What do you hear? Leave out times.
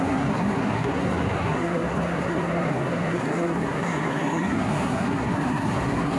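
Heavy road-paving machinery running: the diesel engine of a tracked asphalt paver laying asphalt, a steady low drone.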